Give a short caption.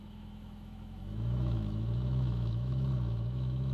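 Ferrari 488 GTB's twin-turbo V8 through an aftermarket titanium exhaust, the note dropping as the car slows.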